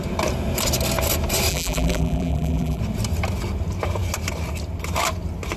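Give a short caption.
Scattered clicks and rustles from a small plastic food cup being handled, and eating, over a steady low hum of the car's idling engine.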